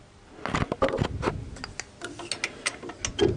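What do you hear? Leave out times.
Irregular sharp metallic clicks and taps of a socket wrench being fitted and worked on a bolt at the camshaft pulley, tightening it to torque.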